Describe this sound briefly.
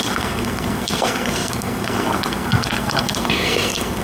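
Close-up mouth sounds of biting and chewing a bacon double cheeseburger.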